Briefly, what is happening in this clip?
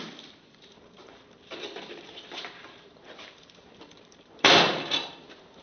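Metal clanks and knocks from an iron oven door and a baking pan being handled at a brick wood-fired oven.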